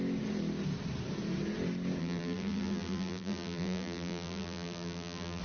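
TIG welding arc on a stainless-steel pipe joint with filler rod fed in by hand: a steady buzzing hum whose pitch wanders up and down, over a faint hiss.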